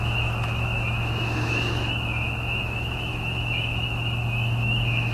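Steady, high-pitched night chorus of calling frogs and insects, with a low steady hum underneath.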